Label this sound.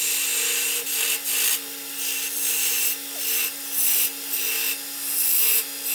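wood lathe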